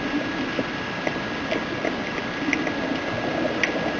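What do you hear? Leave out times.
Underwater ambience picked up through a camera housing: a steady muffled rush with scattered sharp clicks, and a steady high-pitched tone throughout.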